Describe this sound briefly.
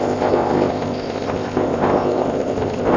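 Wind buffeting the microphone of a helmet-mounted camera on a moving bicycle.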